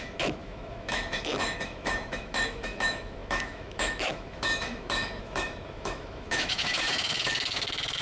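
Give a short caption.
A series of light clicks and knocks.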